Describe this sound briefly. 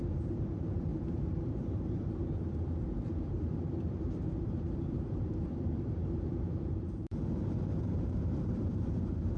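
Steady low rumble inside the cabin of a Boeing 737-800: its CFM56-7B engines and the airflow.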